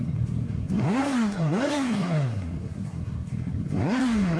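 Suzuki 1000 cc sport motorcycle idling, then its throttle blipped twice about a second in and twice more near the end. Each rev rises sharply and sinks back to idle.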